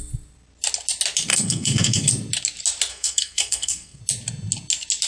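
Rapid typing on a computer keyboard: a quick run of keystrokes with a brief pause about four seconds in.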